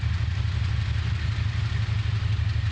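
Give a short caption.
GE C36-7 (ND5) diesel locomotive's engine running, a loud, steady deep rumble with a fast pulsing throb as it hauls a freight train.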